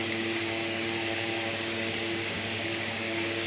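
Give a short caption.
Steady motor hum and hiss, an unbroken drone with a constant low tone, like an electric fan running.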